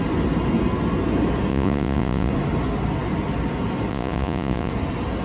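PowderKeg steel roller coaster's train running along its track out of sight, a steady distant rumble.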